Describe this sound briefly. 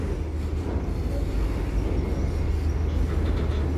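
Diesel bus engines running as buses drive onto a ferry's vehicle deck: a steady low rumble.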